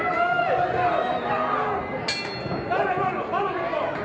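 Spectators' chatter and calls around a boxing ring, with a single sharp ring of a bell a little over two seconds in that sustains briefly: the bell starting the round.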